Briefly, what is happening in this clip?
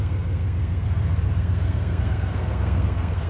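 Toyota Tundra pickup's engine running low and steady as it crawls over a rocky trail close by, getting louder as it comes nearer.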